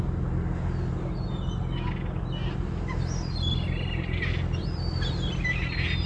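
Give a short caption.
Fishing cutter's diesel engine running with a steady low drone that fades slowly as the boat moves away.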